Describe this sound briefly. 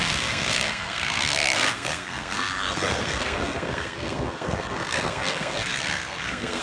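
Motocross dirt bike engines racing around a track, revving and whining as they pass.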